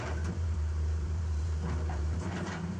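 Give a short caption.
Komatsu PC210-10 hydraulic excavator's diesel engine running under working load, its drone rising and easing, with the bucket knocking and grinding against river boulders in about a dozen sharp clanks.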